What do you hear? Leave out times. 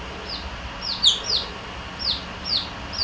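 Japanese bantam chicks peeping: short, high peeps that drop in pitch.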